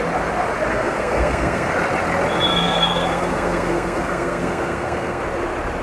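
Diesel engine of an intercity coach bus running steadily as the bus pulls away, a low hum. A brief high-pitched squeal is heard about three seconds in.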